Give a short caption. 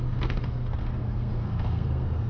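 City transit bus engine and drivetrain heard from inside the cabin: a low drone that rises and falls in pitch as the bus changes speed.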